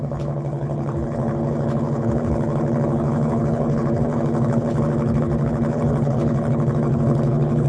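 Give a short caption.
Hyundai Genesis Coupe 3.8 V6 engine idling just after start-up, heard at the exhaust.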